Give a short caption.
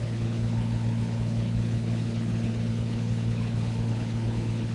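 Small propeller airplane's engine drone heard inside the cabin in cruising flight.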